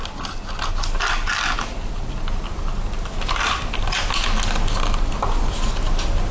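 Light plastic clicks and rattles from a WPL WP-14 1/16-scale RC buggy being turned over and handled. They come in two clusters, one at the start and another about three and a half seconds in.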